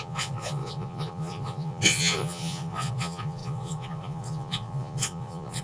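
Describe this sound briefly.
Noodles being slurped and eaten, with a fork clicking and scraping against the plate.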